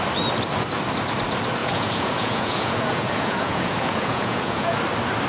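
A small songbird singing quick, high trilled phrases over a steady rushing hiss.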